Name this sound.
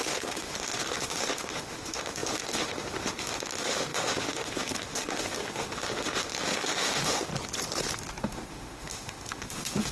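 rustling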